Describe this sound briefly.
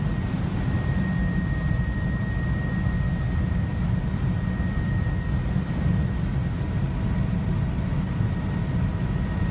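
Helicopter cabin noise in level flight: a steady, heavy low drone of the rotor and engine, with a thin high whine running over it.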